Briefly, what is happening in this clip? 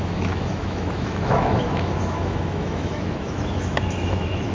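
Outdoor background noise: a steady low hum under a noisy haze, with faint short high chirps scattered throughout.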